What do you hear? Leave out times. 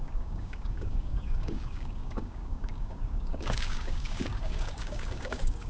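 Water lapping against the hull of a bass boat under a steady low rumble, with scattered light knocks and clicks from fishing tackle being handled.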